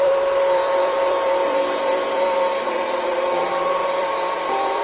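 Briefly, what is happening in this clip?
Electric rotary polisher with an extra-coarse abrasive disc, running steadily against car window glass to grind down a deep scratch; a continuous motor whine.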